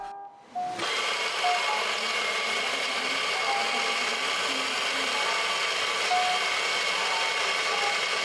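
Electric espresso grinder motor starting about half a second in and running steadily with a whine, grinding a dose of coffee into a portafilter.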